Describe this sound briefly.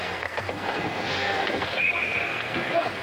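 Ice hockey rink sound: a steady wash of skates on ice with sharp clacks of sticks and pucks.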